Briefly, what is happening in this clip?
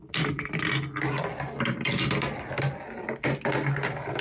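Marble-run ball rolling down wooden rails and a plastic wave slope: a continuous rattling rumble with frequent clicks as it crosses the track joins and curves.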